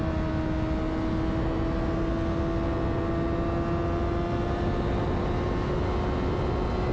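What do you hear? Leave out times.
2009 Honda CBR600RR's inline-four engine running at speed under heavy wind rush on the helmet-mounted microphone.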